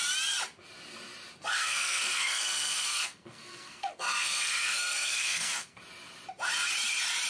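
A person blowing hard into a balloon through a straw fixed in a plastic bottle's cap, inflating it: four long puffs of rushing breath of about a second and a half each, with short pauses between them.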